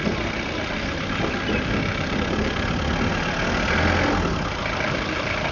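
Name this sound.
van engine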